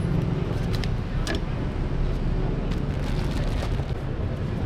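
A foam takeaway box snapping shut with two sharp clicks, about half a second apart, over a steady low hum of street traffic.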